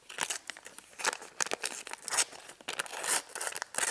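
Wrapper crinkling and tearing as a stick of butter is peeled open by hand: irregular rustles and crackles.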